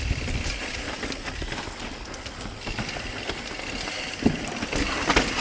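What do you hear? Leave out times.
Mountain bike riding down a dirt trail.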